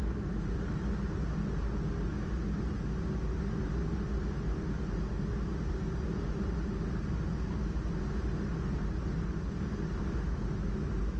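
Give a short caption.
Steady running noise of a DDAR double-deck train at speed, heard from inside the driver's cab: a continuous rumble and hiss from the wheels on the rails.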